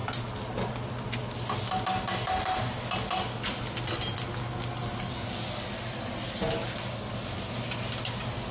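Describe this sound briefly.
Pork back ribs sizzling in a nonstick frying pan, with metal tongs clicking and scraping against the pan as the pieces are turned. After seasoning sauce goes in, the sizzle gets louder and denser, with a few sharper knocks of the tongs on the pan.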